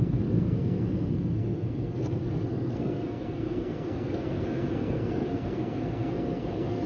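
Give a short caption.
Automatic car wash tunnel machinery running, heard from inside a car's cabin: a steady loud rumbling noise.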